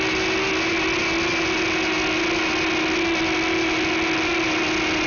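DM007 toy RC quadcopter's electric motors and propellers running in flight, a loud steady whine right at the onboard camera's microphone, its pitch wavering slightly.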